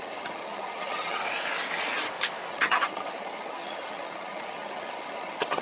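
Rotary cutter rolling along an acrylic quilting ruler, slicing through batting with a rasping hiss for about a second and a half. A cluster of sharp plastic clicks follows about two and a half seconds in as the cutter is set down, and a few more clicks come near the end as the ruler is handled.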